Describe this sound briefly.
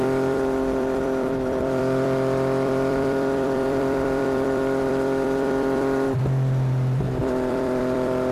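Yamaha MT-09's three-cylinder engine through an Akrapovic exhaust, heard from the rider's seat. It holds steady revs.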